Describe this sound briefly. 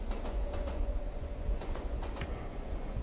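Model freight train rolling past: a low rumble with irregular clicking of the wheels over the rail joints.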